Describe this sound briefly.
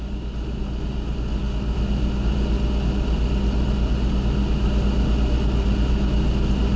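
Steady hum of a freezer's compressor and fan, heard from inside the closed freezer.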